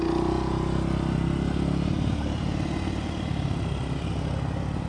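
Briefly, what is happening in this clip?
Small Honda dirt bike's single-cylinder engine running close by.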